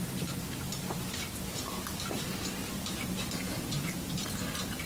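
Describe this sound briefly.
Grandmother clock ticking steadily and faintly.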